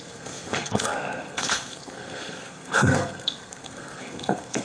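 Tongs lifting soaked ugeoji and chunks out of a pan of gamjatang broth, with broth dripping and splashing back into the pan. Scattered clicks and splashes, the loudest about three seconds in.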